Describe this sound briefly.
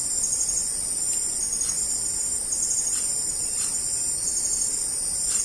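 Steady high-pitched chorus of forest insects, a continuous drone that does not change, with a few faint clicks.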